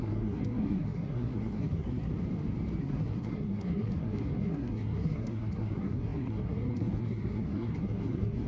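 Steady cabin noise inside a Boeing 737-800 on approach with flaps extended: the rush of airflow and the CFM56 engines, heaviest in the deep range, with a faint steady high whine.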